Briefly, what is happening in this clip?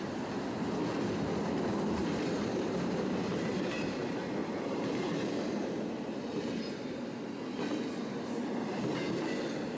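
CSX double-stack intermodal freight train rolling past: a steady, loud rumble of loaded well cars, with the clickety-clack of wheels over the rail joints.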